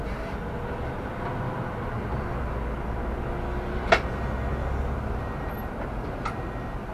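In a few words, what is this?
bus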